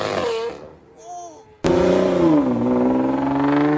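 A car engine under hard acceleration: the revs fall away and the sound fades early on, then it cuts back in abruptly, the pitch dropping as at a gear change and then slowly climbing again.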